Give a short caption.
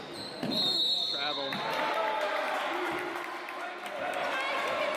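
Basketball game sounds in an echoing gym: a ball bouncing on a hardwood floor, sneakers squeaking and spectators talking and calling out.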